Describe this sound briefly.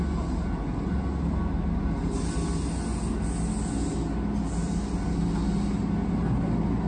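Keihan 2200-series electric train at a station platform: a steady low rumble and hum that grows slightly louder.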